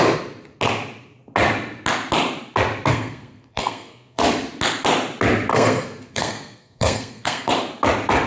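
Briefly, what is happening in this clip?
Tap shoes striking a hard studio floor in repeated time steps (stomp, hop, step, flap, step): clusters of sharp metal taps, each ringing briefly in the room, with short pauses between groups.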